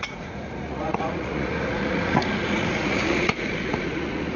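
A few sharp knocks of a butcher's cleaver and meat on a wooden log chopping block. Underneath are brief voices and a broad traffic noise that swells through the middle seconds and eases near the end.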